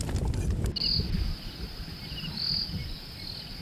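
Night insects trilling steadily in a high, thin, continuous band, with a couple of louder swells. It is preceded in the first second by a few light clicks over a low rumble.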